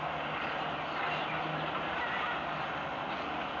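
Steady outdoor background noise from distant traffic, with a slight swell about a second in.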